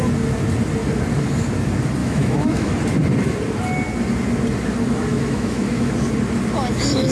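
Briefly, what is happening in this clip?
Steady rumble of a moving South Shore Line electric commuter train heard from inside the passenger car, with faint passenger voices at times in the background.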